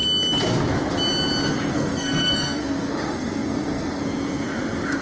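Thameslink Class 700 train's door-closing warning: three short, high beeps about a second apart, with a loud thump about half a second in as the sliding doors shut. A steady low electrical hum from the train follows.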